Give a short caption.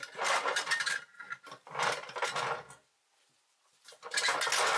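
Unpacking and handling of a parcel holding an old toy trailer.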